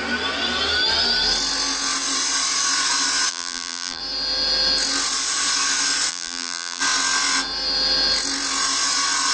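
A wood lathe spinning up, its whine rising in pitch, then a carbide chisel scraping into a spinning block of tantalised softwood in light cuts. The cutting stops briefly twice as the tool comes off the wood.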